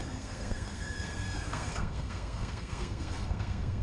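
Street noise: a steady low rumble with a thin high whine that stops about two seconds in.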